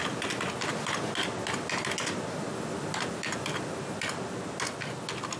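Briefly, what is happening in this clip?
Typing on a computer keyboard.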